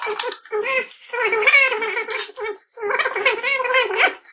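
Baby monkey crying in repeated high, wavering calls, in bursts of about a second, with a sharp clink or two of metal pots.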